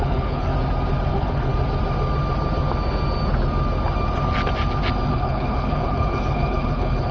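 Bucket truck running with its hydraulic boom being raised and extended from the pedestal controls: a steady engine drone under a thin steady whine that grows stronger about halfway through, with a few clicks about four and a half seconds in.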